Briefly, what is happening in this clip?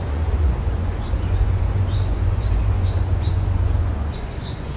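Small bird chirping.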